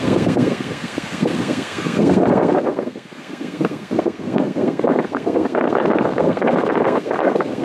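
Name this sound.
wind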